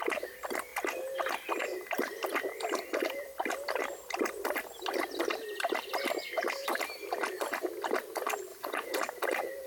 Court-St.-Étienne, Belgique - Dog drinking
Emeline put water in a fountain, in aim the birds can drink. Ten minuts after, there's only a small problem. Bingo the dog finds this very enjoyable, so he drinks everything. A few time after, a tit land on the recorder. A seed is taken and in a wings rustling, it goes back to the trees.